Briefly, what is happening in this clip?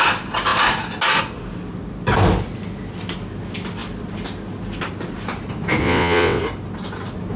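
Dishes and cutlery clattering as food is served from a stainless steel pot.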